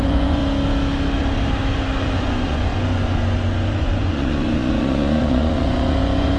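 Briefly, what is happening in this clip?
Triumph Tiger 900 Rally Pro motorcycle's three-cylinder engine running under way.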